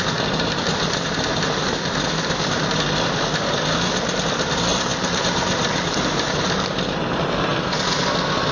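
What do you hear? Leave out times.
A pack of Lambretta and Vespa scooter engines running together at close range.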